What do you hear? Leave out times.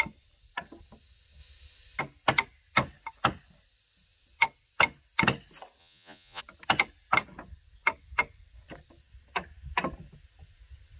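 An axe chopping into a squared wooden beam to cut a notch.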